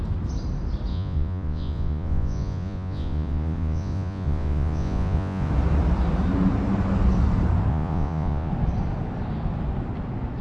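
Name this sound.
street traffic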